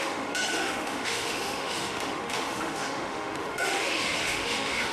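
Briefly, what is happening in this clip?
Metal spoon stirring and scraping around a stainless steel pot of boiling syrup, the syrup bubbling throughout.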